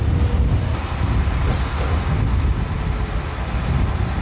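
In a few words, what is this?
boat engine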